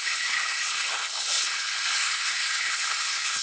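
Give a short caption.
Table saw ripping small boards lengthwise: a steady high whine from the spinning blade with cutting noise and a few brief louder moments as the wood feeds through.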